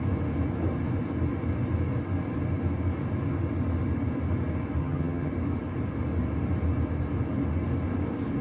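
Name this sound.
background hum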